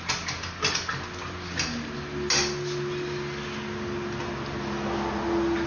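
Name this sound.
paddock stand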